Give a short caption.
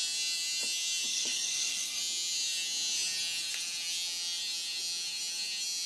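Corded electric hair clippers running with a steady buzz as they cut close-cropped hair.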